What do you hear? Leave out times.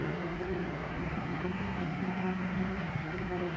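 Fire engine's diesel engine running steadily, with a low pulsing throb and a steady hum.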